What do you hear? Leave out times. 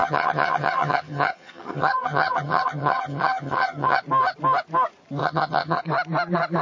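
Canada goose calls blown loud and close by hunters.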